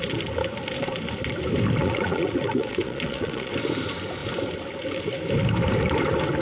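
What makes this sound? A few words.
scuba bubbles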